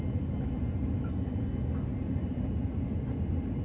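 Airbus A330-300 cabin noise in flight, heard from a window seat beside the wing-mounted turbofan: a steady, loud, deep rumble of engine and airflow with a faint thin whine above it.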